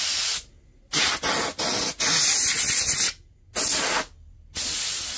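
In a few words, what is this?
air blow gun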